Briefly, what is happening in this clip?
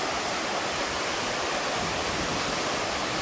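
Steady rushing of flowing water.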